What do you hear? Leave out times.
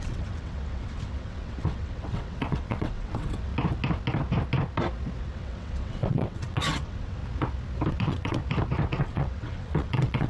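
Chef's knife chopping shucked oysters on a white plastic cutting board.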